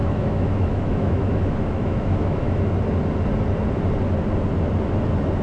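Steady cockpit noise of a Cessna Citation CJ3+ business jet on final approach in landing configuration, gear down and flaps at 35: a constant rush of airflow over a low steady hum, unchanging throughout.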